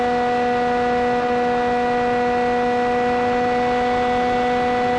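Multiplex Shark RC airplane's electric motor and propeller, heard from on board, running at a steady throttle. It makes a loud, even whine with several overtones over a rush of air.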